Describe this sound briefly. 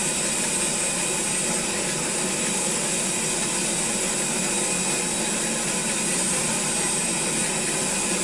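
Steady hiss and hum of a parked jet airliner, with several steady tones held throughout and no change in level.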